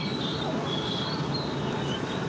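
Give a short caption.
Street traffic noise heard from a moving motorbike.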